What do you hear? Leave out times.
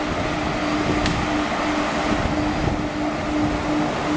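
Three coupled WAG-7 electric locomotives running slowly past, their blowers giving a steady hum with a rumble of wheels that grows louder as they come close.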